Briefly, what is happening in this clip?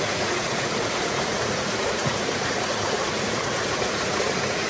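Small mountain stream running over rocks and little cascades, a steady rush of water.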